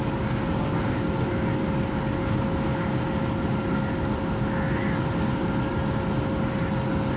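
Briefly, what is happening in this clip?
Diesel-electric locomotive engine running steadily at a standstill, a continuous rumble with a constant steady whine over it.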